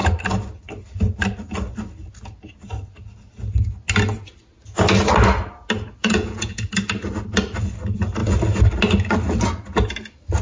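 Irregular small metal clicks and clinks as an Allen key and an open-end wrench turn the screws and nuts of a makeshift puller on a cooling-fan motor, slowly pressing the fan blade off the motor shaft. The loudest knock comes about five seconds in.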